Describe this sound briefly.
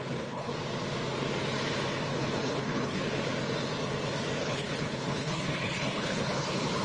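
Three BNSF diesel locomotives leading a double-stack container train, their engines making a loud, steady rumble as they pass.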